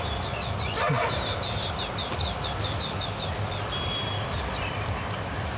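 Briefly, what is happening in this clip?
Open-field ambience: a steady, high insect drone, with a bird calling in a run of short chirps.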